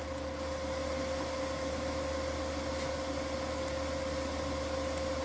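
Steady electrical hum and fan noise from a running MPP Solar inverter: a constant mid-pitched tone over a low hum and an even hiss.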